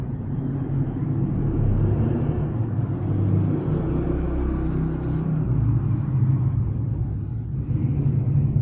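Steady low rumble, with one short high squeak about five seconds in from a marker drawing on a whiteboard.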